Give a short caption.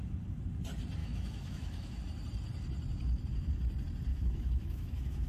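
City road traffic: a steady low rumble of vehicle engines and road noise.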